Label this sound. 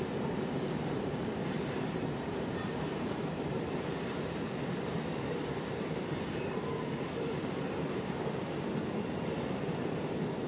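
freight train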